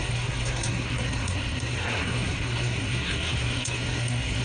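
Scattered light metallic clicks and clinks of a hand tool and small metal parts being handled in an engine bay, over a steady low hum.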